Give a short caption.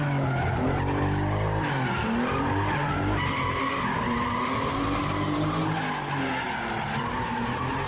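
Turbocharged BMW 328 coupe's straight-six engine revving up and down again and again while drifting, with its rear tyres screeching on the asphalt.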